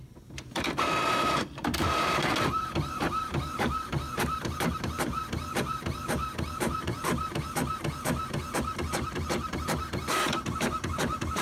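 Epson WorkForce WF-2650 inkjet printer printing a page on plain paper: loud mechanism runs about a second in and again near the end, with a steady, evenly repeating rhythm of print-head passes in between.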